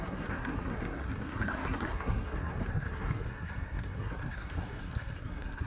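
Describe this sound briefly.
Mountain bike descending a rough dirt trail: tyres rumbling over the ground with knocks and rattles from the bike, and wind buffeting the action-camera microphone.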